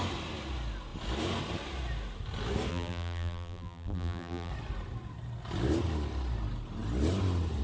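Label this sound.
car engine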